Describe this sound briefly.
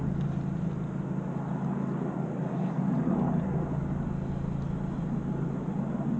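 Outdoor riverbank ambience: a steady low hum with slow swelling rumbles, and a few brief clicks and rattles.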